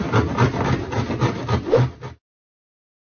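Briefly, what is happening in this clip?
Horseradish root being grated on a stainless steel box grater: quick, repeated rasping strokes of root against the metal teeth.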